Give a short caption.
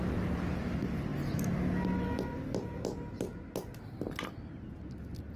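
A hammer strikes a small cement-filled plastic capacitor casing on a concrete floor.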